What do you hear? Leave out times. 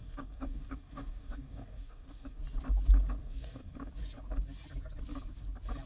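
Gusty low rumble and a steady low hum on a boat's deck.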